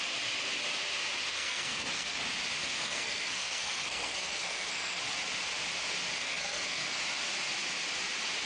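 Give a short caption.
Märklin Delta BR41 HO-scale model steam locomotive and its coaches running on three-rail track.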